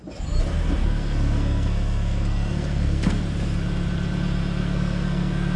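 Toyota Prius hybrid's petrol engine starting right after the car is switched on. It builds up within about a second and then idles steadily with a low hum.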